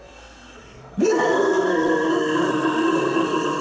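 A man's extreme-metal vocal scream: after a quiet first second it bursts in with a sharp rise in pitch, then holds steady and harsh for about three seconds before cutting off.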